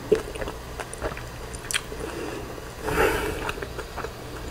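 Close-miked chewing of a soft cheese-shell steak taco: faint wet mouth clicks and smacks, with a brief louder burst of mouth noise a little after halfway.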